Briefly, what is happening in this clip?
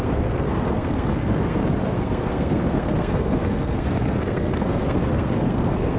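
Motorcycle cruising at a steady highway speed: constant wind rush on the bike-mounted microphone, with a low rumble of engine and tyres beneath it and no change in speed.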